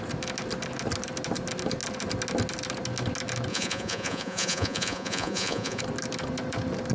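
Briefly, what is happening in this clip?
Rapid, dense clicking of a ratchet wrench, sped up, as a collapsible rivet nut is drawn up and crushed into a steel tailgate, over a faint steady tone.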